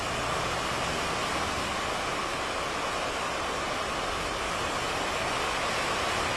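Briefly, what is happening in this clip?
Steady rush of strong hurricane wind.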